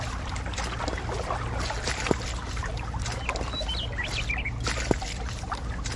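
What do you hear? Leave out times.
Wet concrete pouring and slopping off a miniature chute into a small form, over a steady low hum, with a few sharp clicks.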